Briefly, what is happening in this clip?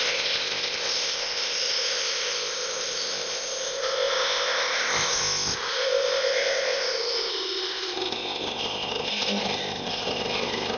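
Angle grinder with a 24-grit metal grinding wheel grinding the edges and corners of a thick steel plate: a steady motor whine over the hiss of the wheel on steel.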